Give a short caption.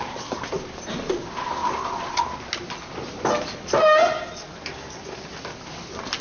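Hall room noise from a waiting audience: scattered rustles, shuffles and small knocks.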